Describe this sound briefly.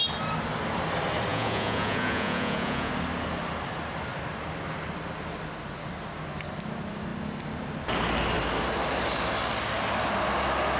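Heavy diesel tractor-trailer trucks and highway traffic passing close by, with a low engine hum and tyre noise. The sound changes abruptly several times, as separate roadside clips are cut together.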